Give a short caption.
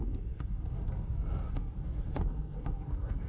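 Wind buffeting the microphone of a camera on a parasail rig in flight.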